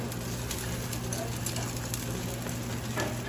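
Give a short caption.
Whole fish (mackerel, saury, flounder, rockfish) sizzling and crackling on the wire rack of a stainless-steel overhead fish grill, over a steady low hum.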